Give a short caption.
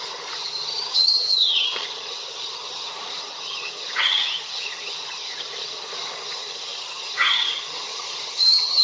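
Philippine trogon calling.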